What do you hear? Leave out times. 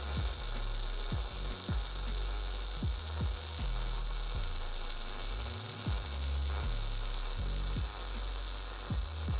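MIG welding arc on thick steel plate, fed with 0.8 mm SG2 steel wire from a synergic MIG welder.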